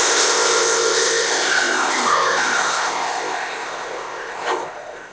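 Electric hand router running at full speed with a high whine and a hiss, then switched off about one and a half seconds in. Its pitch falls steadily and the sound fades as the motor spins down.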